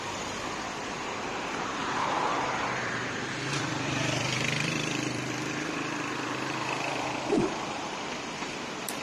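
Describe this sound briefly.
Road traffic passing, engines running steadily.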